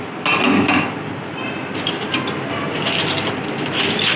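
A brief metallic clatter, then light crinkling and rustling of aluminium foil as a foil cover is handled and peeled back off a steel cooking pot.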